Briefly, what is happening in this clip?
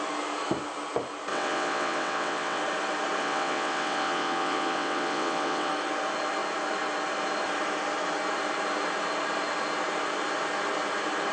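Planetary stand mixer motor running steadily at speed, its whisk beating goat's cream toward butter.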